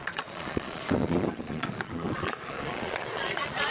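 Hard wheels rolling and grinding over skatepark concrete, with a rumble about a second in and several sharp clacks of deck and wheels striking the surface.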